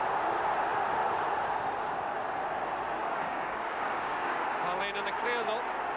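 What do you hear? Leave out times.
Large football stadium crowd roaring, the noise rising and falling in waves, with a few louder individual shouts.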